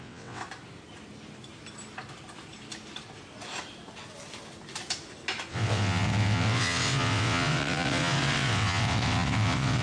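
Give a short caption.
Scattered small clicks and knocks.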